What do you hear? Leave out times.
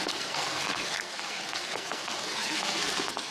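Steady rain falling, a dense patter of many drops.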